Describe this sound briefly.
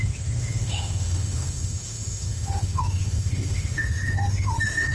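Outdoor ambience.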